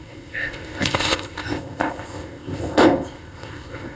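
Two short, sharp knocks, about a second apart, from handling at a drill press, with a short spoken word near the end.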